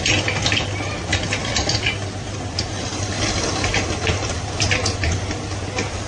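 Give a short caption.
Potato-stuffed bread rolls deep-frying in hot oil in a kadhai: a steady sizzle with many small crackles and pops as the rolls are lowered in one at a time.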